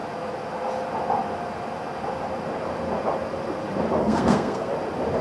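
E7 series Shinkansen pulling out of the station, heard from inside the passenger car: a steady running rumble with a faint steady whine. About four seconds in comes a louder clatter with sharp clicks.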